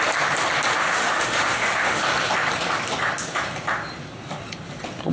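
Audience applauding, dying away over about five seconds.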